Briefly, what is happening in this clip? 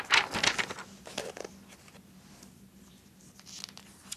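Pages of a thick glossy magazine being turned and smoothed flat by hand: paper rustling and crinkling in irregular bursts.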